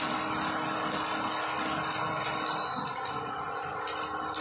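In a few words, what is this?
frying oil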